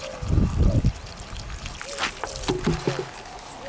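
Water poured from a plastic bottle trickling into a scorpion burrow in the soil, flooding it to drive the scorpion out. A few sharp clicks follow in the second half.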